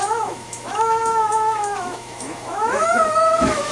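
Newborn Great Dane puppy crying: three high, drawn-out cries, a short one first and then two long ones of about a second each that rise, hold and fall away.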